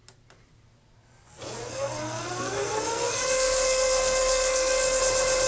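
A few light clicks, then the South Bend milling machine's spindle motor starts about a second in. Its whine rises in pitch for about two seconds as the spindle spins up, then holds steady at full speed.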